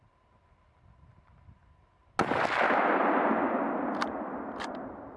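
A single hunting-rifle shot about two seconds in: a sharp crack followed by a long rolling echo that slowly fades over several seconds.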